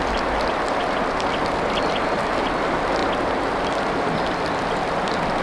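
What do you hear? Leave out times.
Steady rain falling, with many small scattered drop ticks.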